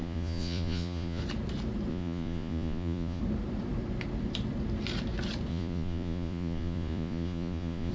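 Pages of a small paper booklet being leafed through by hand: several short, crisp papery rustles, in a cluster about half a second in, another around four and a half seconds in and one near the end, over a steady low hum of room noise.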